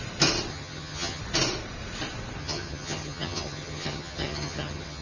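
Light clicks and taps, about two a second and a little uneven, as a ragi roti is pressed around its edges with a cloth on a hot iron tava; the two loudest come about half a second and one and a half seconds in, over a steady low hiss.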